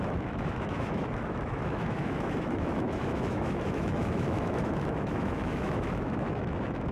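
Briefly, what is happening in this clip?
Steady rush of wind buffeting the microphone on a moving motorcycle, mixed with the bike's running and road noise.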